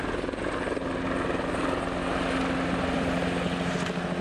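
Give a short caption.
Rally car engine on a gravel stage, revving up and falling back again and again through gear changes and corners.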